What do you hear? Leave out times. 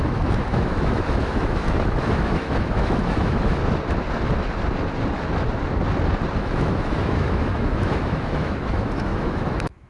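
Wind buffeting the built-in microphone of a moving action camera, mixed with road and vehicle noise.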